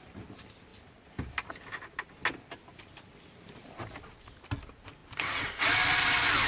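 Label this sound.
cordless drill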